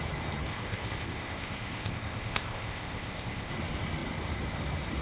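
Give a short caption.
Campfire crackling, with sharp irregular pops over a steady hiss, and a steady high-pitched chorus of crickets.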